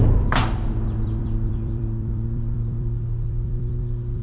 Saint-Nicolas-de-Bliquetuit, France - Brotonne bridge
The Brotonne bridge, recorded inside the bridge. This is an extremely quiet bridge compared to the Tancarville and Normandie ones, the only two other bridges above the Seine river. No trucks here, it's so quiet !
July 2016